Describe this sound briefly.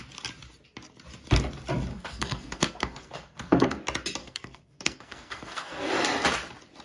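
Spoon stirring slime mix in a plastic mixing cup: irregular scraping and clicking.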